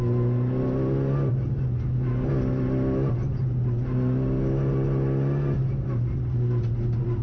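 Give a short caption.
Renault Clio Rally5's turbocharged four-cylinder engine heard from inside the cabin, driven hard on a rally stage.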